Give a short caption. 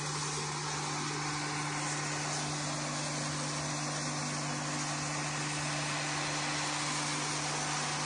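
Diesel generator set in a train's luggage-and-generator power car, running at constant speed: a steady hum at one fixed low pitch with an even hiss over it.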